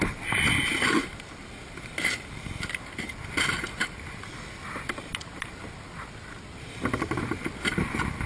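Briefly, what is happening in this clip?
Knocks and clicks of gear against a plastic kayak, with stretches of water splashing and lapping along the hull.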